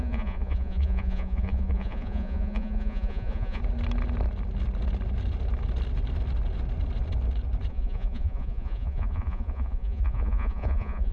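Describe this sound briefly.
Convertible with the top down at road speed: heavy wind buffeting on the microphone over tyre and road noise.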